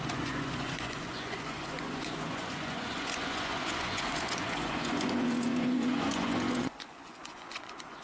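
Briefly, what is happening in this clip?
Parchment paper crinkling and rustling as it is wrapped and pressed around a miniature sushi roll.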